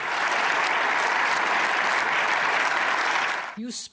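Steady applause from an audience, an even wash of many hands clapping, that cuts off abruptly near the end.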